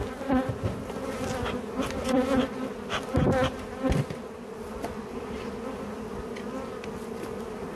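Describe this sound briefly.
Honeybee colony buzzing as a steady hum, broken by several sharp knocks and clatters of wooden hive parts being handled through the first two-thirds, after which only the buzz remains.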